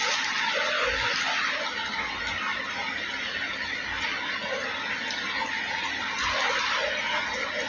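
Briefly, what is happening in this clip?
Rustling and crinkling as hands move plastic-wrapped lollipops about on an artificial grass mat, with a few light clicks.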